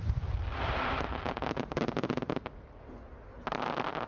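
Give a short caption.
A No. 8 senrin-dama (thousand-ring) aerial firework shell.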